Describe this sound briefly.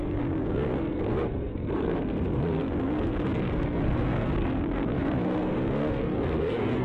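Off-road dirt bike engine running hard and loud close to the microphone, its pitch rising and falling continually as the throttle is worked on and off.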